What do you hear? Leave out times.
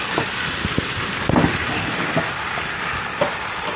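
Model train running on a layout.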